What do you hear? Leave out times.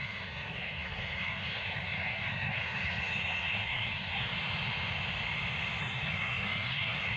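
English Electric Lightning F6's two Rolls-Royce Avon turbojets running at taxi power: a steady high-pitched whine over a low rumble. The sound grows louder as the jet approaches.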